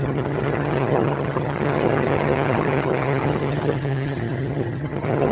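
Small motorboat's engine running with a steady low drone, with water rushing and splashing along the hull and wind buffeting the microphone.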